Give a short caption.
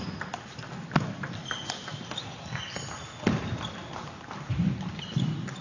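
Table tennis hall sounds between points: several sharp clicks of plastic table tennis balls bouncing, short high squeaks of sports shoes on the wooden floor, and faint voices in the background.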